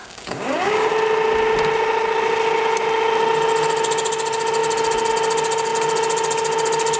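Metal lathe switched on with a click. Its motor whine rises in pitch for under a second as the chuck spins up, then holds steady while it turns a brass rod held against the tailstock centre.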